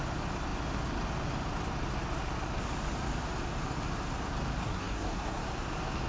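Crane diesel engines running steadily under load during a tandem lift, a constant low rumble with a hiss over it.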